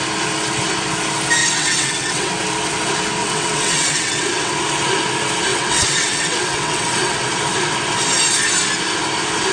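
Electric meat band saw running with a steady hum, its blade rasping through bone-in beef in six short cuts, about one every two seconds.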